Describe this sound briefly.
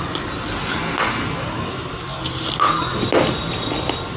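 Pieces of broken terracotta clay diya being bitten and chewed: irregular crunches and sharp clicks, a few of them louder, over a low steady background hum.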